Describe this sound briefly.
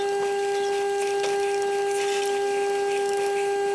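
Steady electrical hum at one mid pitch with its overtones, in the recording's audio chain, with a few faint clicks.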